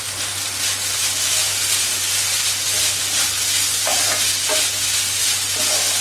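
A wooden spatula stirring and scraping crushed soya chunks through spice masala in a nonstick wok, in repeated strokes over a steady sizzle of frying.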